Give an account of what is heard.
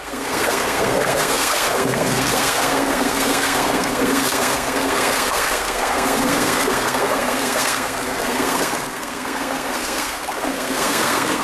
Soundscapes > Nature
A recording of me wading through water in a small tunnel.
ambience, field, flowing, Re, recording, wading, water